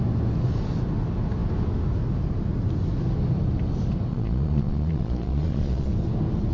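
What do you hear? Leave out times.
Cabin sound of a BMW 750d xDrive with its 3.0-litre quad-turbo straight-six diesel. It accelerates.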